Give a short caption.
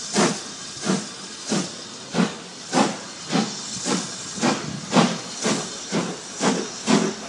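BR Standard Britannia class 4-6-2 steam locomotive, 70013 Oliver Cromwell, getting under way.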